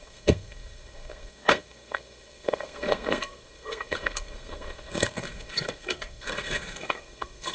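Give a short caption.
Loose volcanic rocks clacking and scraping as they are handled and stepped on, with crunching footfalls on the stones.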